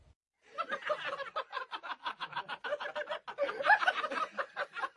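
Laughter: a long, quick run of chuckles with no words, starting about half a second in after a brief silence.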